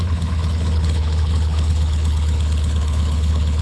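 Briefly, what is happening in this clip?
Yak-52's Vedeneyev M-14P nine-cylinder radial engine starting.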